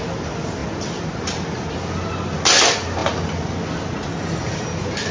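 Metal parts being handled on a workbench: a few faint clicks and one short, sharp metallic clatter about two and a half seconds in, over a low steady hum.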